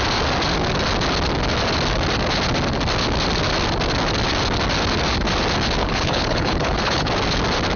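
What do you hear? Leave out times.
Loud, steady wind noise on the microphone of a camera on a moving motorcycle, with the motorcycle's engine and road noise beneath it.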